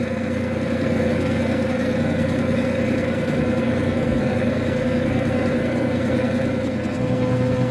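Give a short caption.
New Holland 4010 tractor's diesel engine idling.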